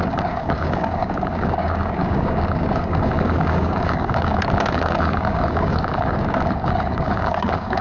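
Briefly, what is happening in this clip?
Mountain bike ridden fast over a rough dirt and mud track, heard from a camera on the rider: a steady rush of wind on the microphone and tyre noise, broken by frequent rattling clicks and knocks as the bike goes over bumps.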